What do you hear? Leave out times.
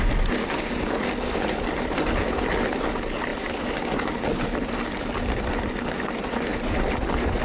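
Mountain bike tyres rolling over a gravel track, a steady hiss of grit with many small ticks of stones.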